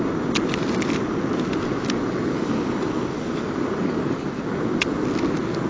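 Gas cartridge stove burner running with a steady, loud rushing hiss, with a few sharp clicks from a knife cutting an onion, the loudest about five seconds in.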